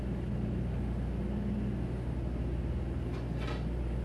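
Steady low hum of indoor background machinery, with a faint short click about three and a half seconds in.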